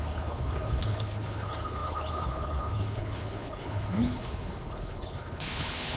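Outdoor ambience with short bird calls over a steady low rumble; about two-thirds of the way through it gives way abruptly to a brighter hiss.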